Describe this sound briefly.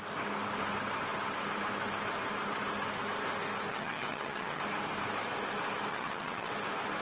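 Plastic blow-moulding machine running with a loud, steady mechanical noise and an even hum underneath.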